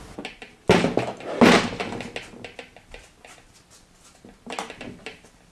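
Metal knocks and clicks from a Runva 11XP winch's gearbox housing being turned to a new position on the motor: two sharp knocks about half a second in, the second louder, then light taps and clicks with another small cluster near the end.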